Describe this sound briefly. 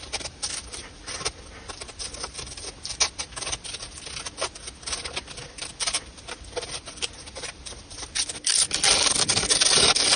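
Dried wallpaper paste being scraped and poked out of the gaps in a jute-cord lampshade ball with the handle end of a paintbrush.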